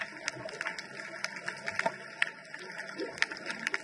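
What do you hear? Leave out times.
Underwater ambience heard through a GoPro camera's waterproof housing: a dense, irregular crackle of sharp clicks.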